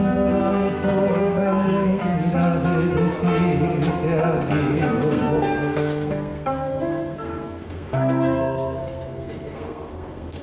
Poble Sec, Barcelona, Espagne - station Paral-lel chanteur
chanteur dans couloir de métro